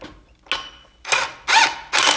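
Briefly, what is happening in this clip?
A series of sharp metal clicks and clacks.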